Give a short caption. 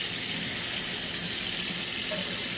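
Kitchen faucet running steadily, its stream splashing onto a wet capuchin monkey's back and into a stainless steel sink.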